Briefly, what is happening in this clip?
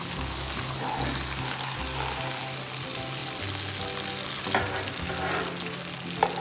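Butter and olive oil sizzling in a hot frying pan, a steady hiss. A few sharp metal clinks come from a meat fork knocking against the pan and baking tray as the meat is lifted out.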